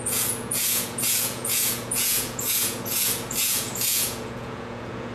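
Homemade hand-pump sprayer being pumped by hand: about ten short hissing air strokes, roughly two a second, stopping about four seconds in.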